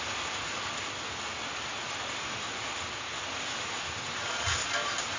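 A steady hiss. Near the end, a portable DVD player's small speaker starts playing a TV broadcast's sound in short, choppy bursts as the TV Plus channel comes in.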